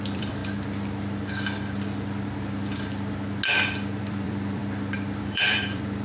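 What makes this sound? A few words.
cutlery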